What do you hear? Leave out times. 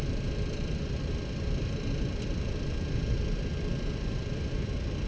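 Steady low rumble inside a Boeing 737-800 cockpit as it taxis with its CFM56 engines at idle, with faint steady high tones running through it.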